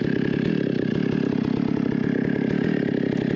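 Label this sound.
chainsaw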